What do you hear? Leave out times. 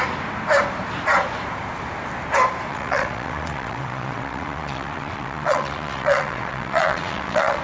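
A police patrol dog barks sharp, single barks, about eleven in all, singly and in pairs, at a hide box. It is alerting on the officer hidden inside.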